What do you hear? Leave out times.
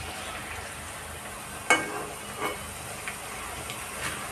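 Urad dal kachori deep-frying in hot oil in a kadhai: a steady sizzle.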